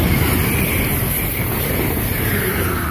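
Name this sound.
train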